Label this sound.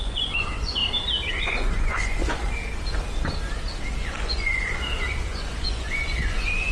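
bird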